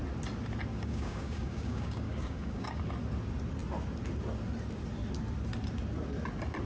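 Restaurant ambience: a steady low hum with background voices and a few sharp clicks, the strongest about three seconds in and near the end.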